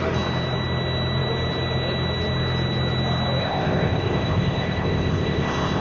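Steady machine hum with a thin, even high-pitched whine over it; a single small click about four seconds in.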